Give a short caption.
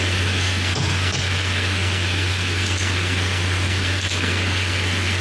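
A few faint, scattered clicks of a laptop's keys and touchpad being pressed.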